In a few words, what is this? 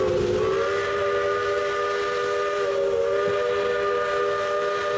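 steam whistle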